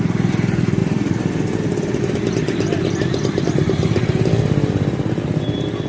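A small engine running steadily, with a rapid, even pulse.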